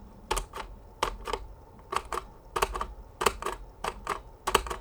Sound effects > Objects / House appliances
GAMEMisc-Blue Snowball Microphone Desktop Pinball, Flipper Movements Nicholas Judy TDC
Desktop pinball flipper movements.